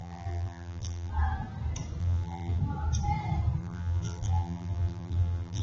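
Computer mouse clicks: about six short, sharp clicks spaced irregularly roughly a second apart, over a low steady hum.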